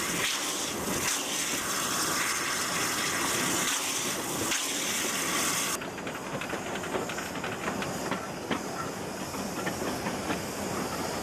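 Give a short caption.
Corpet-Louvet 0-4-0 steam locomotive under way, heard from the footplate: steady steam hiss and running noise with faint regular clicks.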